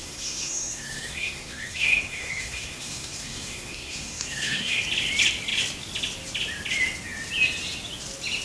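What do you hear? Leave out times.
Forest songbirds singing: a string of short, high, varied phrases and chirps, coming and going with brief quiet gaps between them.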